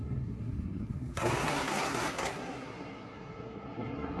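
Thunder: a low rumble, then a sharp thunderclap about one and a half seconds in that lasts about a second and fades back into rumbling.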